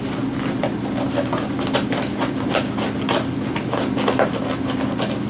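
Paper towel roll crinkling and tearing under a cat's claws and teeth: irregular scratchy rustles and crackles, a couple of them sharper than the rest.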